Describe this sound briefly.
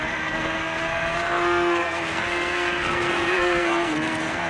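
Onboard sound of a Kawasaki ZXR400's inline-four engine at racing pace, its pitch climbing and falling as it accelerates and slows. Several abrupt pitch jumps mark gear changes, heard over steady wind rush.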